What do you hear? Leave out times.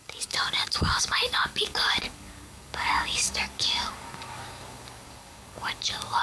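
A person whispering in several short phrases.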